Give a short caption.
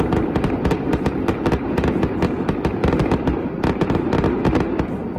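Fireworks going off.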